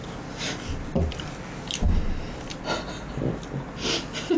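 A woman's breathy exhales, with a few dull thumps and cloth rustling from handling, and a short vocal sound near the end.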